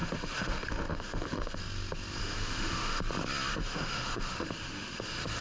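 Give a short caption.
Honda 250 motocross bike engine revving up and dropping back over and over as it is ridden hard around the track, heard from a camera on the bike, with many short knocks over the bumps.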